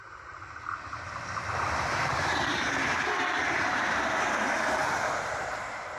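RENFE UT-470 three-car electric multiple unit passing close by at speed: a rising rush of wheel-on-rail and running noise that peaks about one and a half to four and a half seconds in as the cars go past, then fades as the train draws away.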